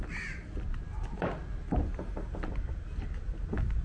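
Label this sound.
bird call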